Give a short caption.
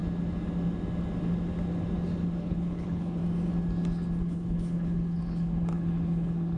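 Cabin noise of a Boeing 737-800's CFM56-7B turbofan engines at takeoff thrust during the climb-out: a loud, steady drone with a constant low hum.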